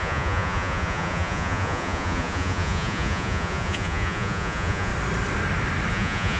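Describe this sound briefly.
Steady rumble of passing road traffic, swelling now and then as vehicles go by.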